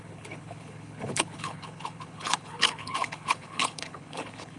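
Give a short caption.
Close-up eating of ripe tamarind pods.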